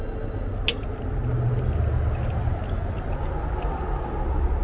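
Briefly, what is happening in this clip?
Steady low rumble of outdoor background noise.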